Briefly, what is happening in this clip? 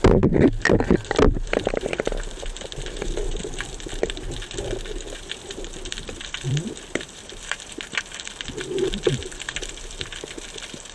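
Underwater sound picked up through a camera's housing: water moving and gurgling.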